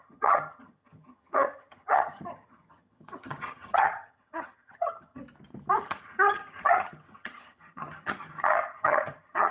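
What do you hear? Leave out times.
Saint Bernard barking and yipping in quick, loud, sharp bursts at a cat during a play fight.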